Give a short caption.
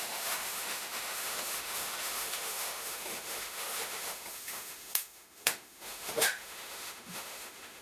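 Latex 260 modelling balloons rubbing and squeaking as they are twisted and worked into a figure.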